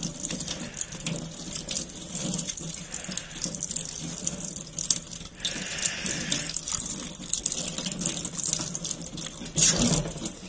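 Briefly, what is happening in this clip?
Kitchen tap water running into a stainless steel sink as a degreased range-hood motor bearing bracket is rinsed and scrubbed clean with a sponge.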